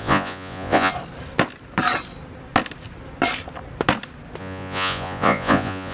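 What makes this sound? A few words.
mortar and pestle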